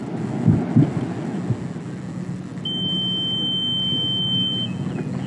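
Metal detector giving one steady high-pitched tone for about two seconds as its coil sweeps over beach sand, the signal of a metal target. Two dull thumps come about half a second in.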